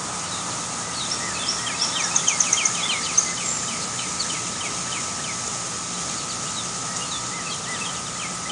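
Runs of quick, high chirping calls from a small animal, one about a second in and another near the end, over a faint steady hiss.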